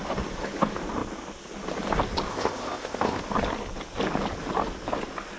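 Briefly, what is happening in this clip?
Electric mountain bike riding down a rocky trail: tyres crunching over loose stones and the frame and components rattling with constant small knocks, with wind on the microphone.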